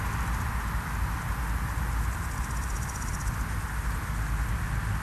Recorded on the 16th of July, whilst taking a walk around the area of Hönow - I was testing the micbooster microphones, this is an unedited recording of the crickets. It was a warm day, a bit of wind but it didn't really effect the microphones. The sound at the end is of someone about to sneeze.